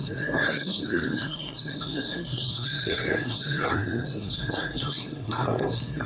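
Crickets chirring steadily in a high, even trill, with scattered soft knocks from footsteps on grass.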